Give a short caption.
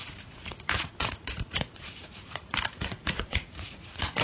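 A deck of tarot cards being shuffled by hand.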